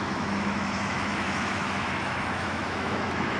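Steady rumble and hiss of vehicle traffic with a low, even hum underneath.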